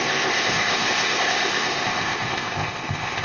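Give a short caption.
Toy live-steam engine running, with a steady steam hiss and the rapid clatter of its mechanism and of the belt-driven Lego piston engine it turns.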